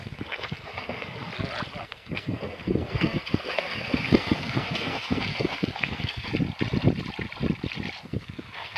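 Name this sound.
water splashing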